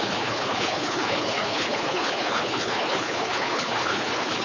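A steady rushing hiss throughout, with faint light rattles about once a second from a spice shaker being shaken over fish fillets.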